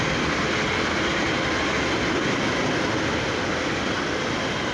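Passenger train running past on the track: a steady noise of wheels rolling on rail.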